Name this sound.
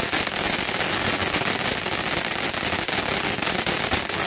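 fireworks fountain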